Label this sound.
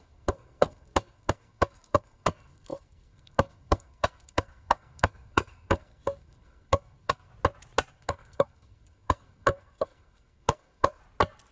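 hatchet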